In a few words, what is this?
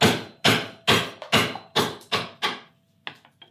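mallet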